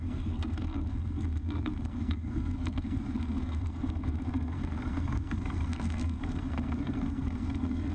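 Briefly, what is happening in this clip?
Strong wind buffeting the microphone in a steady low rumble, mixed with water rushing and splashing along the hull of a J/92 sailboat sailing fast and heeled over in 20+ knot winds.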